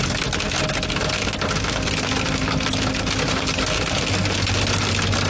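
Heavy rain falling, the drops striking close by in dense, irregular sharp ticks over a steady hiss.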